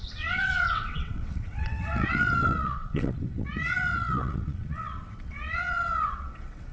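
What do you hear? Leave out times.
Indian peafowl (peacocks) calling.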